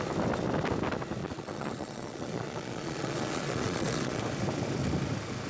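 Yamaha Nouvo automatic scooter engine running steadily while riding along, with wind rumbling on the microphone.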